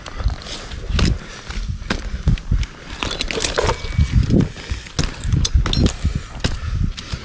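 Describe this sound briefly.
A tree climber's rigging hardware clinking and jingling, with irregular knocks, thumps and scuffs as he shifts his ropes and his position on the trunk; no saw is running.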